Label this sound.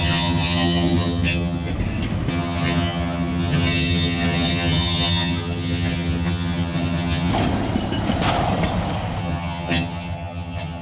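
freight train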